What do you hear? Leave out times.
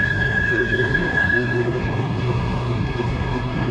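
Norfolk Southern coal train's hopper cars rolling around a tight curve.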